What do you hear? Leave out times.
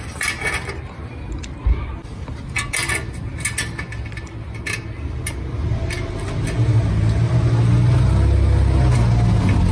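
Small metallic clicks and clinks as the nuts and washers on a city bike's front wheel axle are fitted and threaded on by hand.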